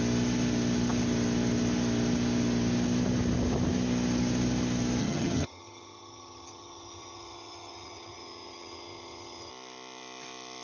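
A loud, steady engine drone cuts off abruptly a little under halfway through. A much quieter, steady engine sound follows: the parked 2011 Polaris RZR S 800 side-by-side idling.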